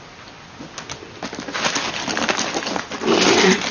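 A handbag being handled and opened: a few light clicks about a second in, then rustling and crinkling that builds from about two seconds in.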